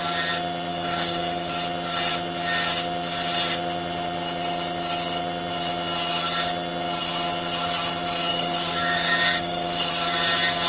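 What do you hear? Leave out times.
Small wood lathe motor humming steadily while a hand-held turning tool cuts a spinning zebrano pen blank, a rough scraping hiss that comes and goes with each pass of the tool. This is the blank being roughed down, taking off the bulk before final shaping.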